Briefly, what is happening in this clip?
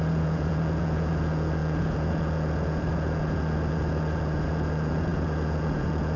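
Suzuki DL650 V-Strom's V-twin engine running steadily at an even cruising speed, a constant low hum with no change in pitch or level.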